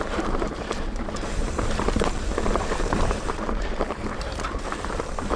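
Mountain bike riding fast down a dirt trail: tyres rolling over the ground, with many sharp clicks and rattles from the bike and a steady low wind rumble on the microphone.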